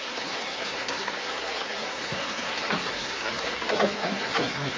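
Steady trickling and lapping of river water at the bank around a rowing shell, with a few light knocks near the end.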